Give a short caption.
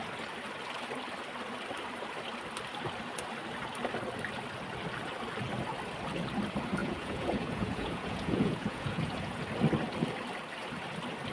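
Shallow stream running over rocks, a steady rush of water.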